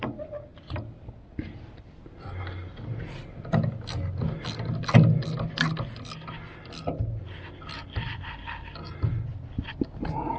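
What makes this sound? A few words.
ratchet wrench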